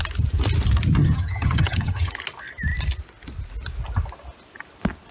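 Gusty low rumble of wind buffeting the microphone, with scattered clicks, dying away after about two and a half seconds. Then faint clicks and a single sharp wooden knock about five seconds in, as a weathered wooden storage box is opened.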